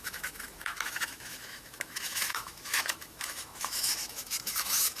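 Paper being rolled into a tube and pressed together by hand: light rustling and crinkling, broken by scattered sharp ticks and taps.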